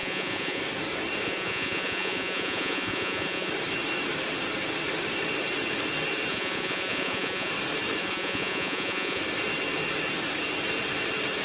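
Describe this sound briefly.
Electric countertop blender running at a steady speed with a steady whine, blending ginger into a pulp.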